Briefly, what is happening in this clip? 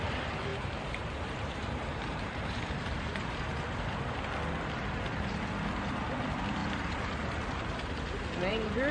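Food sizzling and crackling on a grill over open flame, a steady hiss with faint voices in the background.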